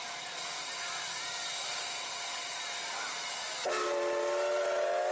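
CK124 steam locomotive hissing steadily with escaping steam, then blowing its steam whistle once, a loud chord-like blast of about two seconds that stops abruptly near the end: the signal before pulling out of the station.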